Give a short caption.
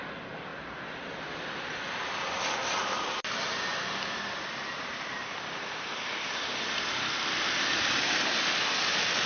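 Airbus A330's twin jet engines at takeoff thrust as the airliner lifts off and climbs away.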